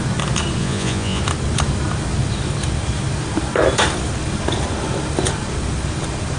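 Scattered small clicks and taps of a baitcasting reel's plastic and metal parts and hand tools being handled on a tabletop, about half a dozen, with the loudest pair of knocks about four seconds in, over a steady low hum.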